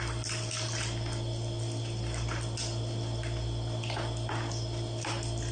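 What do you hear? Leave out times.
Gulaman (agar jelly) cubes being stirred into a thick cream-and-milk mixture in a plastic bowl, with scattered soft clicks and squishes, over a steady low hum.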